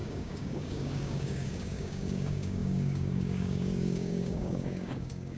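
A motor vehicle's engine running steadily at low speed, growing louder and slightly higher in pitch around the middle, then easing back about four and a half seconds in.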